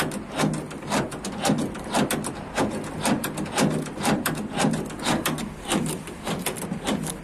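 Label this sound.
door lock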